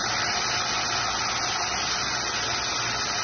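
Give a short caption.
Crushed tomato sizzling in hot oil in a pan, a steady hiss that slowly dies down.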